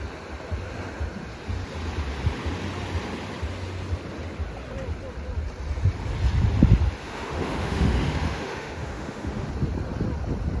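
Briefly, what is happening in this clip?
Small sea waves washing in and drawing back over a sandy beach, with wind buffeting the microphone in gusts.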